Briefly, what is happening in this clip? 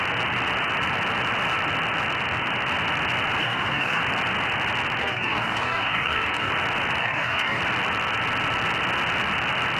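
Shortwave radio receiver in AM mode hissing with steady static on a very weak signal, no programme audible. A faint high whistle comes and goes several times.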